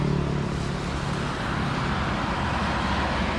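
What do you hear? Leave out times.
Road traffic passing on a wet road: a steady rush of tyre noise with the hum of car and motorcycle engines swelling and fading as vehicles go by.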